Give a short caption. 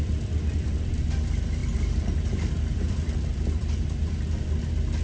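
Cabin noise of a bus: a steady low engine drone with rattling and creaking from the bus's fittings.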